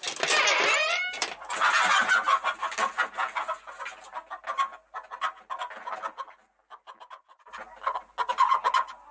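Chicken-like clucking calls in short choppy runs, thinning out and nearly stopping in the middle, then picking up again near the end.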